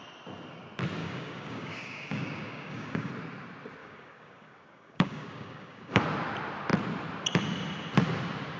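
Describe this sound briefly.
A basketball bouncing and being dribbled on a hardwood gym floor, each bounce trailing off in a long echo.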